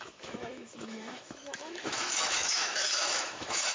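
Metal farm gate being unlatched and swung open, its chain and latch rattling and clinking loudly from about two seconds in.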